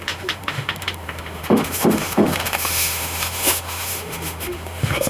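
Handling noise as the camera is moved and rubbed against a blanket: scattered clicks, knocks and soft rustling over a faint steady low hum.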